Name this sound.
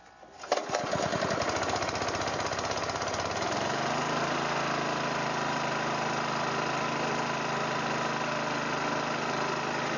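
compressor engine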